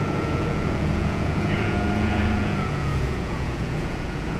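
Inside a 2011 New Flyer DE60LFR hybrid articulated bus on the move: its Cummins ISL9 diesel and Allison EP50 hybrid drive running with a low rumble and a thin steady whine, swelling a little about two seconds in and easing after about three seconds.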